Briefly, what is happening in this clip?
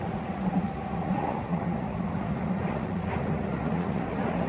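Running noise heard inside a moving Keihan electric train: a steady rumble of wheels on rail under a low, even hum. Faint whining tones come and go over it.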